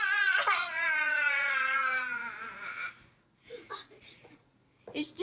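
A child's voice giving one long, play-acted wailing cry that slides slowly down in pitch and fades out about three seconds in.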